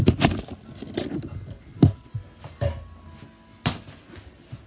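Handling noise from the camera being turned and set to point down at the table: rubbing and clicking in the first second and a half, then a few sharp knocks, the loudest about two seconds in and another near four seconds.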